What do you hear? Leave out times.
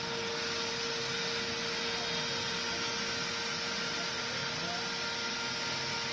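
Shark HD510 CNC router cutting a beveled edge with a V-bit: the router motor runs with a steady high whine over the rushing hiss of the shop vacuum dust collection. Fainter tones glide up and down over and over as the head moves around the workpiece.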